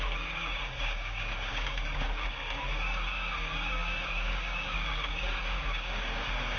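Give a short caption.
Alumicraft single-seat Class 10 off-road race buggy running hard across sand, heard from on board. The engine note rises and falls again and again with the throttle over a steady rushing noise.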